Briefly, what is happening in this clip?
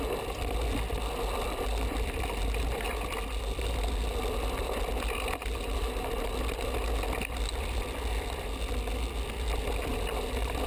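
Mountain bike riding fast down a dirt and rocky forest trail: wind buffeting the handlebar-mounted camera's microphone, with the rattle and knocks of the bike over the ground.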